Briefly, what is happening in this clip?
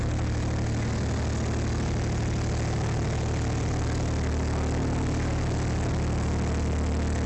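Motorboat engine running steadily at cruising speed, loud and close, with the rush of water from the wake under it.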